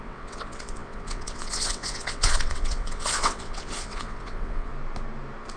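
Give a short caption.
Plastic-foil wrappers of Panini Mosaic football card packs being torn open and crinkled in the hands: irregular crackles and rips.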